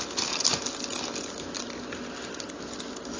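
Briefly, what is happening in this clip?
Trading cards and plastic card packs handled by hand.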